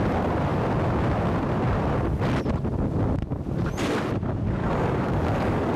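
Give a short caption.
Loud, steady wind buffeting the microphone, with water rushing and spraying past an inflatable banana boat being towed at speed over the sea.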